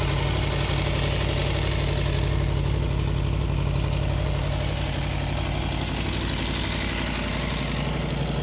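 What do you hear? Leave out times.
Aprilia Tuono V4 1100 Factory's 1077 cc V4 engine idling steadily.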